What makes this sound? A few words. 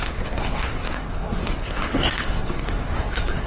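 plastic packaging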